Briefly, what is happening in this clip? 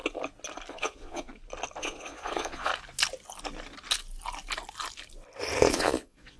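Close-miked ASMR eating of fried Korean fish cake: steady chewing with many short crunches, and louder bites now and then.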